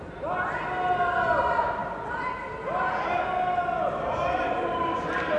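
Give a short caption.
People shouting during a judo bout.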